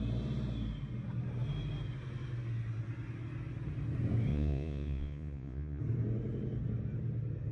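Loud exhaust of a lowered widebody Toyota 86-platform coupe driving slowly past. Its rumble swells as it passes closest, about three and a half to four and a half seconds in.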